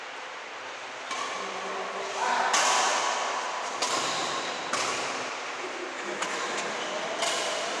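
Badminton racquets hitting a shuttlecock back and forth in a rally: about six sharp hits, roughly a second apart, each ringing briefly in the hall.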